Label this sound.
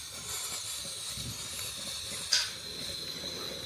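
hiss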